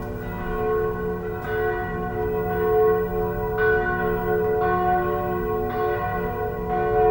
Soundscapes > Urban
Sounds of churchbells from a church in Haar - Haar 1 (St. Raphael) - Gemany - recorded with a Tascam DR-05 field recorder on 27.05.2017. Just leveled it up a bit to -5 db. All the best - Happy holidays and a happy new year...
Churchbells, Sankt, Raphael, Church, Haar, Bells